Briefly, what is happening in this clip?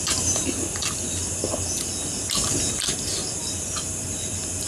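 Close-up eating sounds of someone chewing chicken gizzards and rice: sharp mouth clicks and smacks scattered throughout.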